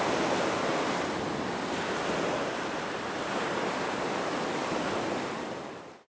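Small waves breaking and washing up on a sandy beach, a steady surf hiss that fades away and cuts to silence near the end.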